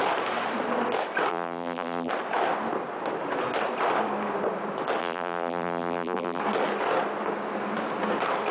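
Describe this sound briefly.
New Year fireworks and firecrackers going off all over a city district: a dense, unbroken crackle of many overlapping bangs and pops.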